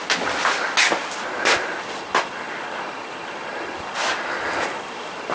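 Four light footsteps at walking pace, about two-thirds of a second apart, then a faint rustle a little after three and a half seconds in.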